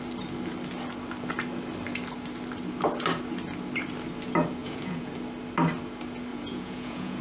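A spatula stirring and turning mutton leg pieces in a pot of gravy, knocking against the pot about four times from around three seconds in. A steady low hum runs underneath.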